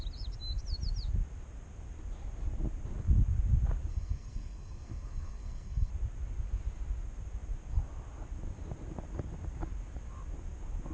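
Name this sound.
bird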